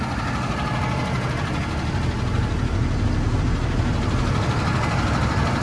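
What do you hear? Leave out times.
Diesel engine of a Freightliner M2 truck idling steadily.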